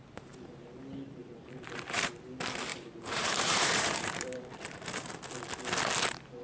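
Clear plastic packaging bag crinkling as it is picked up and handled, in a series of rustling bursts starting about two seconds in.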